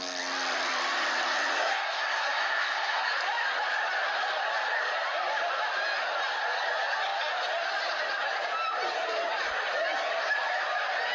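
Sustained loud laughter, a studio audience laughing continuously with a man's laughter mixed in. A short steady pitched tone sounds under it for about two seconds near the start.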